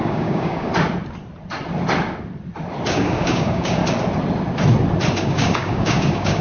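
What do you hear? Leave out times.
Sawmill log carriage rolling along its steel rails under a large log.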